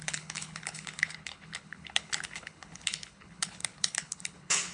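Plastic lollipop wrapper crinkling, with irregular sharp clicks as it is handled and cut open with scissors and a short rustle near the end. A low steady hum runs underneath.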